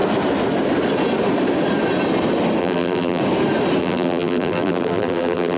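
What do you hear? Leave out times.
Freight cars of a mixed freight train (tank cars, covered hoppers and boxcars) rolling past close by: a loud, steady rumble of steel wheels on the rails.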